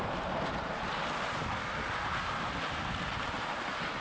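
Dog sled runners hissing and scraping over packed snow as the team pulls the sled along, with wind buffeting the microphone: a steady rushing noise.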